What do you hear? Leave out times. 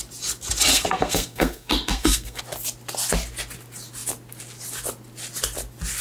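Hands rolling and shaping soft pretzel dough on a wooden cutting board: soft rubbing and patting of dough against the wood, with a few sharp knocks on the board.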